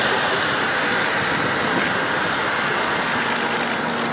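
Boeing 777-300ER's GE90-115B turbofans at taxi power: a steady jet engine rush with a faint high whine, slowly growing quieter.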